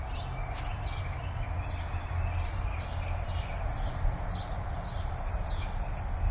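Outdoor ambience: a bird repeating a short falling chirp about twice a second over a steady low rumble.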